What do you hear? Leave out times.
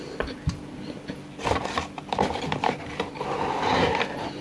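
Mouth and straw sounds of someone eating dry cornflour through a paper straw: scattered clicks and crunches.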